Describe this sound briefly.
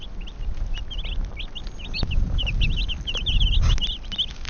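A brood of Cornish cross broiler chicks a few days old peeping.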